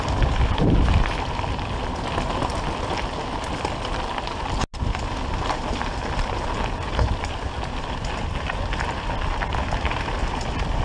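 Steady rush of wind on the microphone mixed with mountain bike tyres rolling over a stony gravel track, with scattered clicks and knocks as the bikes jolt over stones. The sound cuts out for an instant about four and a half seconds in.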